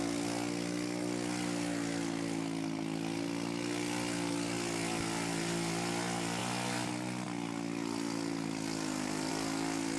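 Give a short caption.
Honda ATC 200 three-wheeler's single-cylinder four-stroke engine running hard as it drives through flooded swamp water.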